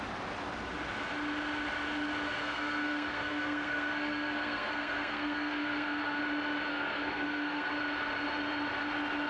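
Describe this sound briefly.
Jet airliner engine noise.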